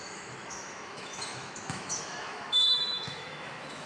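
Basketball game sounds: sneakers squeaking on the court and the ball bouncing, with one short, loud shrill squeak about two-thirds of the way in.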